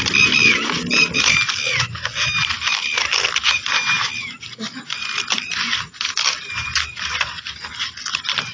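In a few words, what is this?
paper wrapper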